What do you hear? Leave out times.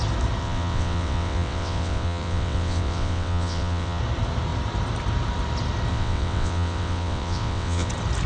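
Steady low machinery hum with a faint constant whine, and a few light clicks now and then.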